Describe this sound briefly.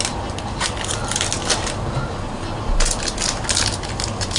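Plastic wrapping on trading card packs being torn open and crinkled by hand. The sound comes in irregular short bursts of quiet rustling throughout.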